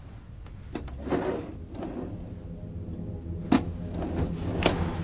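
A VHS cassette being handled and pushed into a VCR's front slot, with plastic scraping and clunking as it goes in and two sharp mechanical clicks near the end as the loading mechanism takes it.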